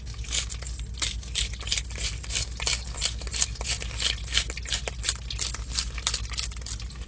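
Hand-turned pepper mill grinding peppercorns: a fast, uneven crackle of clicks, over a steady low hum. The cook thinks the mill's grinding blades are wearing out.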